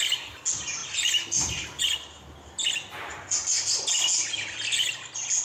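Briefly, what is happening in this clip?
Female budgerigar chirping and chattering in quick runs of short, high calls, with brief pauses between runs.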